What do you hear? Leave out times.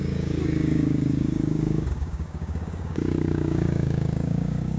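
Rusi KRY 200 dirt bike engine running and being ridden, revving up and easing off several times so its pitch rises and falls.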